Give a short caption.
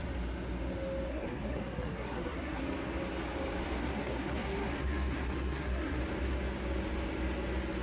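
Kobelco SK200 hydraulic excavator's diesel engine running steadily under load as the machine digs mud and swings to load a dump truck, with a low rumble and held tones that shift in pitch as it works.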